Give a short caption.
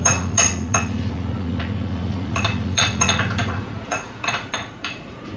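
A spoon clinking and tapping against a small glass bowl while stirring batter, in irregular runs of quick, bright clinks, over a steady low hum.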